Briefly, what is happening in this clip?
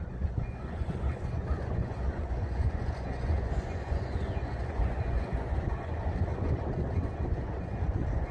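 Diesel locomotives of a Delaware-Lackawanna freight train moving at walking pace: a steady low engine rumble with the noise of rolling wheels.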